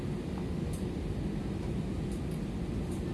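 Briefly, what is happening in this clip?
Steady low rumble inside an airliner cabin on the ground: jet engine and air-conditioning noise with a faint steady hum, and a few faint high ticks.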